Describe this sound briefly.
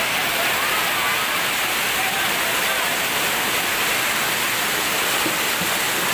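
Steady rush of falling and flowing water from a waterfall and its rocky stream, with the indistinct chatter of a crowd underneath.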